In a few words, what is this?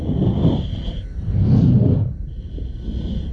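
breathing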